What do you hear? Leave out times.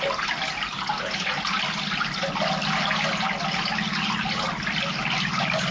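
Water draining through an unclogged culvert: a faint, steady running-water sound with many small scattered drips.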